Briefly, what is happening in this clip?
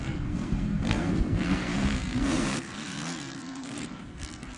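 Several motocross dirt bike engines racing, revving up and down as the riders accelerate and shift.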